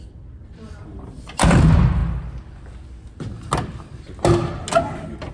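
A heavy fire truck cab door slams shut about one and a half seconds in, with an echoing ring that fades over about a second. Several lighter clanks and latch clicks follow.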